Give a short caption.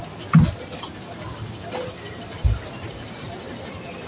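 Scattered knocks and thumps as things are handled and set down on a bamboo hut's floor.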